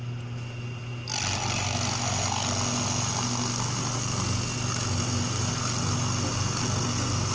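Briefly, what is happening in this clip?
Vertical milling machine spindle running.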